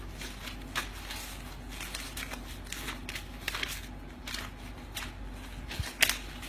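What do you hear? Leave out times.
Loose paper banknotes, US $100 bills, being gathered and shuffled by hand: irregular crisp rustling and crackling of paper, with a faint steady hum underneath.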